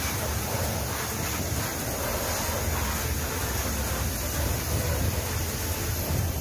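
Electric power sprayer (a KC25A pump driven by an electric motor) running steadily, its lance jetting water against a motorcycle's wheel and bodywork: a continuous spray noise with a steady low hum from the motor and pump underneath.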